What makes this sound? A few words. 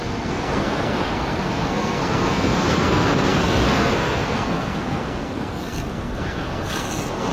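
ocean waves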